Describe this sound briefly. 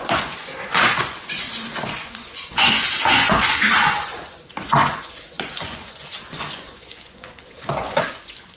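A filling being stirred and mixed in a stainless steel pot.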